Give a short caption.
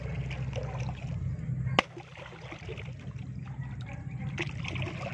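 Water trickling and splashing around a small boat being paddled one-handed through shallow, weedy water.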